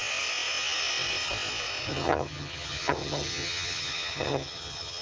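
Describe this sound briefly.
Steady buzzing drone of a de Havilland Canada DHC-3 Otter float plane's engine on its approach.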